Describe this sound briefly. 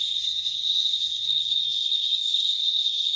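Chorus of small cicadas (cigarrito) singing together: one steady, thin, high-pitched shrill drone that does not let up, piercing enough to hurt the ears.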